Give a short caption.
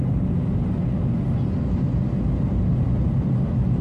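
Steady cabin roar of an Airbus A319 airliner in descent, heard over the wing: engine and airflow noise, heaviest in the low range.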